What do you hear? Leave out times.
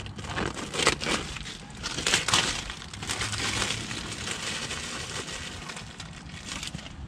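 A new brake rotor being unpacked by hand.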